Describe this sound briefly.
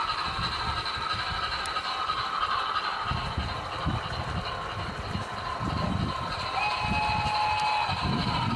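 O gauge model steam locomotive and coach running along garden-layout track, with steady wheel and motor noise.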